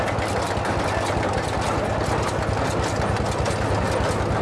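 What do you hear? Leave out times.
DT-20 tractor's single-cylinder diesel engine running steadily under load with a rapid, even beat while it pulls a hay rake.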